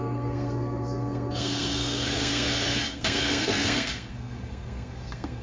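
Hill-Rom hospital bed's electric actuator motor running as the head section is raised: a steady hum that lasts about three seconds, with a hiss added over its last second and a half, then stops. A second, shorter hiss of about a second follows.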